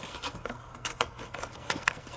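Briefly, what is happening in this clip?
Cardboard packaging handled by hand: a card insert lifted and flexed and items pulled from the box compartment, giving irregular clicks, scrapes and light rustling.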